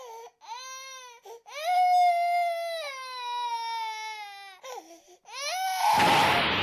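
A baby crying in a series of long, falling wails with short breaks between them. About five and a half seconds in, a loud rushing burst of noise comes in over the cry.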